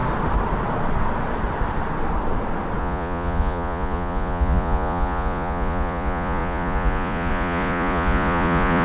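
Cicadas droning in one continuous high-pitched buzz that holds steady throughout, over a low hum of street traffic.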